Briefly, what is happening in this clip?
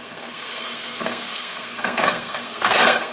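Chopped onions and garlic sizzling in oil in a metal skillet, with a spatula scraping and knocking against the pan as they are stirred. The scrapes come at scattered moments.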